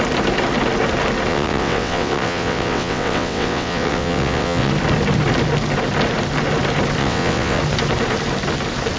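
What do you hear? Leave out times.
Steady rain pattering on a window pane, a dense even patter of drops.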